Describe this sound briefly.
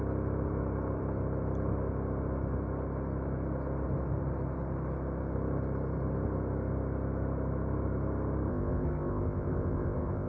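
Honda Revo 110's single-cylinder four-stroke engine running steadily while riding, with an even rush of road and wind noise over it.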